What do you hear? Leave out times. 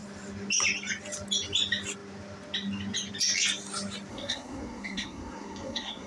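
Lovebirds chirping and squawking in short scattered bursts.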